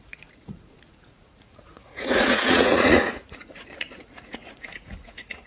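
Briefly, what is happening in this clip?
Close-miked slurping and chewing of thick, chewy jjolmyeon noodles in spicy red-pepper sauce.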